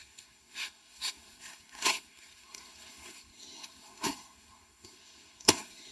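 A handful of short, sharp snaps and knocks at irregular intervals, the loudest a little after five seconds in.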